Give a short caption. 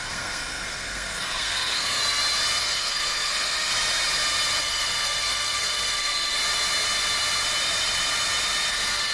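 Hand-held hot-air plastic welder running steadily, its blower motor giving a high whine with several steady tones.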